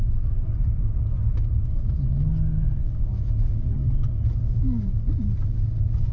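Steady low rumble of a double-decker coach's engine and tyres at road speed, heard from inside the passenger cabin.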